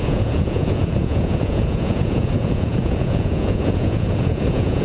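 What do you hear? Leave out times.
Car at speed on a road-racing circuit: a steady mix of engine, wind and tyre noise.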